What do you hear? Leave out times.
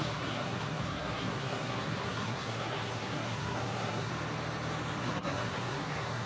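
A large engine running steadily at one speed, an even deep hum with a noisy wash over it.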